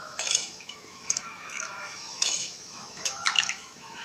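A metal spoon working thick coconut milk in a clay bowl: faint scrapes and light taps against the bowl, with liquid dripping into a glass bowl below.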